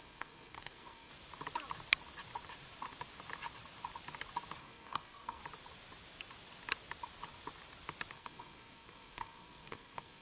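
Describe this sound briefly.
Tennis balls struck by a heavy Wilson Federer racket strung at 40 kg, heard at a distance on a clay court: scattered sharp pops of racket hits and ball bounces.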